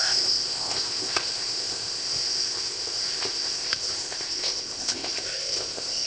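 Steady, high-pitched drone of a forest insect chorus, which cuts off suddenly near the end.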